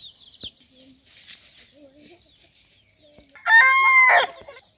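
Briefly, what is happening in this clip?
Pahadi aseel rooster crowing.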